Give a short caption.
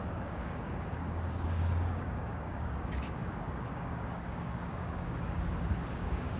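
Steady road traffic noise.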